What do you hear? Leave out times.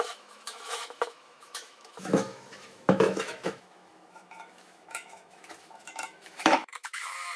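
Stainless-steel washing machine drum being handled and set down: repeated metallic clanks, knocks and rattles of thin perforated sheet metal.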